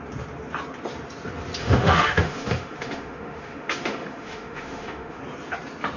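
A spoon scraping and clicking against a frying pan as rice and vegetables are mixed. About one and a half seconds in there is a louder thump and rustle.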